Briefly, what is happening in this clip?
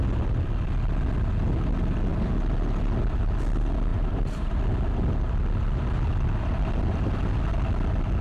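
Narrow-gauge train led by a ZDM3 diesel locomotive on the move: a loud, heavy low rumble throughout.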